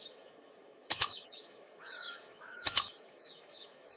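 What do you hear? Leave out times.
Birds chirping.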